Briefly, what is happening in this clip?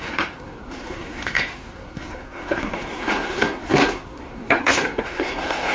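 Unboxing and handling sounds.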